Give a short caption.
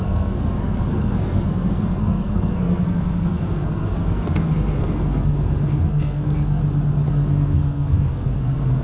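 Tram running along its track, heard from inside the car: a steady low rumble with a motor hum that slowly shifts in pitch as the tram changes speed.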